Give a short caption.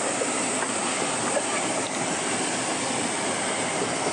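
Steady cabin noise inside a Boeing 777-300ER airliner: an even rush of airflow and engine noise with no change in level.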